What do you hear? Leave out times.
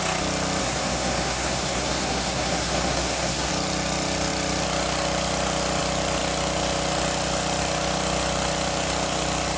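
Small engine-driven water pump running steadily, a constant mechanical drone.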